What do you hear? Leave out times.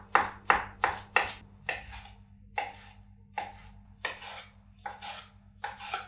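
Chef's knife slicing salami into thin strips on an end-grain wooden cutting board.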